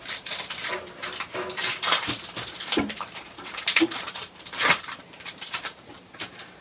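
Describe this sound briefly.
Foil trading-card pack wrapper being crinkled and torn open by hand.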